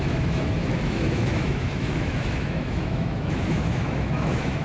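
R68A subway train moving out along the platform: a steady, loud rumble of wheels on the rails and the running train.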